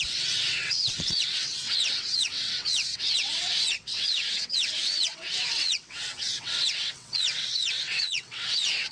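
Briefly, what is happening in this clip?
Garangan (mongoose) hunting lure call played back loud.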